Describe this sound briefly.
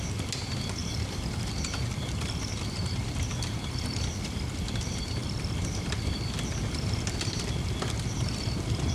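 Wood fire burning in a steel oil-drum fire barrel, with scattered crackles and pops over a low steady rumble.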